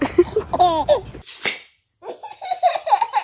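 Babies laughing in repeated bursts. The laughter breaks off at a cut just under one and a half seconds in, and after a short silence a second baby starts laughing.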